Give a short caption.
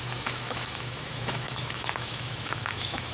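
Backyard hens clucking as they forage.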